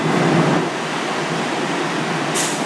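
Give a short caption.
A DART light rail car standing at the platform.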